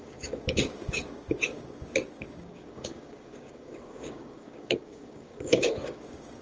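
Ball head of a Movo mini tripod being screwed onto its extension tube by hand: scattered light clicks and small scrapes of handling, loudest in a short cluster about five and a half seconds in.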